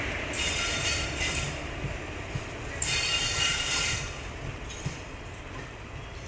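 Passenger coaches of the departing Jan Shatabdi Express rolling slowly past, with a steady low rumble and a few wheel clunks over rail joints. Two bouts of high-pitched wheel squeal rise over it, one starting under half a second in and one from about two and a half to three and a half seconds in.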